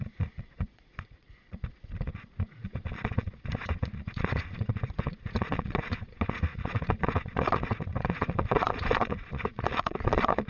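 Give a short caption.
Footsteps pushing through brush and tall grass.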